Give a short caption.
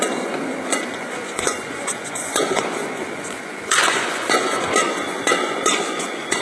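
Badminton racket strikes on a shuttlecock: a few light hits.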